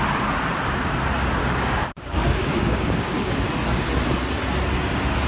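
Road traffic noise from passing cars, mixed with low wind rumble on the microphone. The sound drops out for a moment about two seconds in, then the steady noise goes on.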